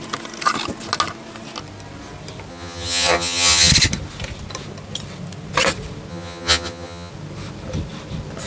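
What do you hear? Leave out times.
Pieces of wood knocking and being handled on a plywood bench.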